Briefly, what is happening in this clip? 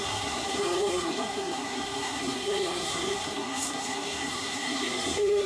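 Electric ATV winch motor running steadily with a whine under load, winching a 205-pound Lund WC12 aluminum boat up onto a truck rack. A few light knocks sound as the boat moves.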